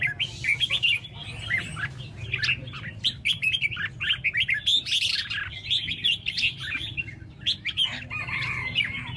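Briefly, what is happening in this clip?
Red-whiskered bulbuls singing: a busy run of quick, bright chirping and warbling phrases with only brief pauses.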